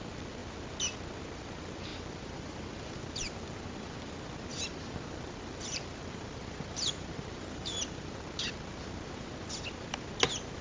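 Guinea pigs giving short, high squeaks that fall in pitch, about one a second, over a steady hiss. The loudest squeak comes near the end with a sharp click.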